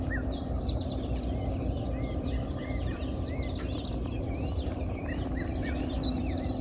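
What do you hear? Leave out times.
Small birds chirping and calling on and off throughout, many short chirps, over a steady low outdoor background with a faint steady hum.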